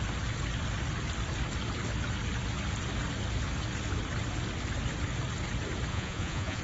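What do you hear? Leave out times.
Water running in a steady, unbroken flow.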